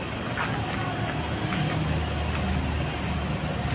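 Low, steady rumble of a motor vehicle engine, with a single click about half a second in.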